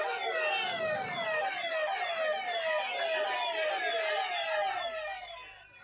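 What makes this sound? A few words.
siren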